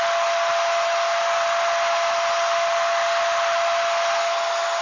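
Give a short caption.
Helicopter in flight heard from inside the cabin: a steady, loud rushing noise with one constant high-pitched whine.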